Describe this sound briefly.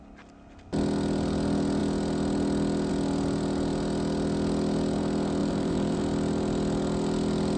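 A motor running steadily at constant speed, an even drone with no change in pitch.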